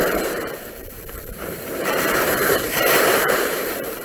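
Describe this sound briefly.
Skis scraping and carving over packed snow through a series of turns.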